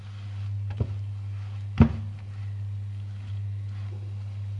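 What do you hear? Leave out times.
Wooden spatula scraping, knocking and tapping against a nonstick frying pan as it stirs and presses a thick mung bean and grated coconut filling, in irregular strokes over a steady low hum.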